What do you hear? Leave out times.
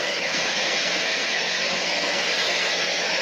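Loud, steady rushing hiss that does not change.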